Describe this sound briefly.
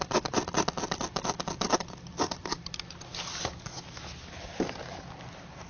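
Foam-backed carpet bed liner being handled and cut with a utility knife to clear a tie-down cleat: scattered rustles and scrapes of the carpet material.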